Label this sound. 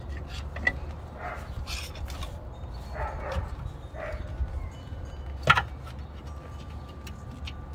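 drill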